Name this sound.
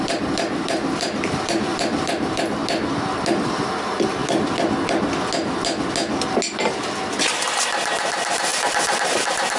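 hammer on anvil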